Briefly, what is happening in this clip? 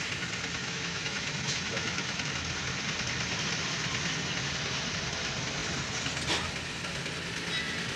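A steady rushing background noise.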